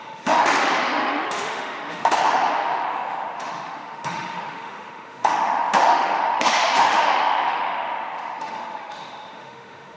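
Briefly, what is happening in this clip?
Racquetball rally.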